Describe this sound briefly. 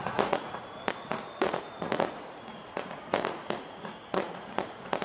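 Fireworks display launched from a tower, going off in many sharp bangs and pops in quick, irregular succession.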